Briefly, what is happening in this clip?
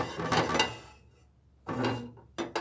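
Metal clanking and scraping as the fence of a combination jointer-planer is slid and set on its table, in several short bursts.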